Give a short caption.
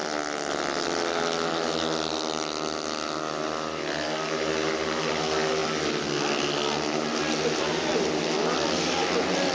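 Speedway motorcycles racing round a dirt oval, their single-cylinder engines wailing and repeatedly rising and falling in pitch as they pass, brake into the turns and drive out of them.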